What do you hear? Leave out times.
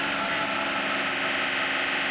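Audi R18 e-tron quattro's V6 turbodiesel engine running steadily at speed, heard from the cockpit.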